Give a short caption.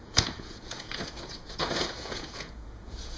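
Paper and stickers rustling and crinkling as they are drawn out of a paper envelope and handled, with scattered light taps.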